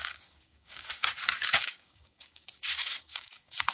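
Paper and cardstock pages of a handmade junk journal rustling and crinkling as they are handled and turned, in several short rustles.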